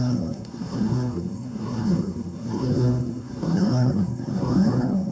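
Submerged robotic fish's drive motor working its tail back and forth: a whirring whine that swells and rises in pitch with each tail stroke, a little more than once a second, over a pulsing low hum.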